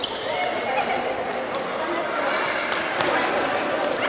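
Indoor futsal play in a reverberant sports hall: the ball being kicked and bouncing on the wooden floor, with children's shouts and a couple of short, high shoe squeaks.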